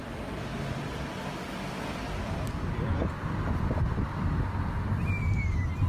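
Street traffic noise: a steady rumble of passing vehicles that grows slowly louder, with a few short knocks in the second half.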